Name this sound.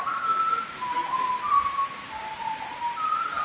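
whistling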